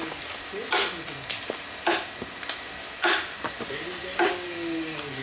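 Hatchet blows chopping into a wooden log: five sharp strikes at a steady pace of about one a second.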